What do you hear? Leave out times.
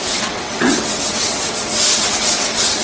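Whiteboard duster wiping marker off a whiteboard in repeated rubbing strokes.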